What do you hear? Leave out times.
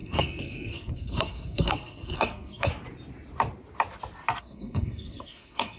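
Knives chopping vegetables and cutting raw chicken on wooden cutting boards.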